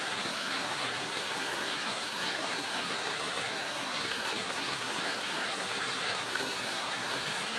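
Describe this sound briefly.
Muddy flash-flood water rushing in a loud, steady torrent, a continuous even roar of water with no breaks.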